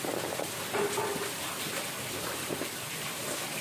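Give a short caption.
Steady hiss under a cardboard air-pistol box being handled.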